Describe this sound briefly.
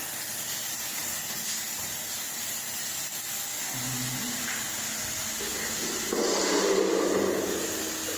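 Steady hiss of running water in a toilet bowl.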